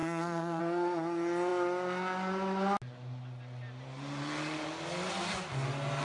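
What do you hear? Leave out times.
Hill-climb race cars passing one after another at full throttle, engines revving up and changing gear.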